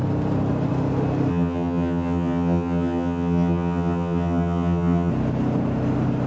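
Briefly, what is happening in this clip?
Steady low engine drone and road noise inside the cabin of a moving 1958 Silver Eagle bus converted to a motorhome, its diesel running at an even cruising speed.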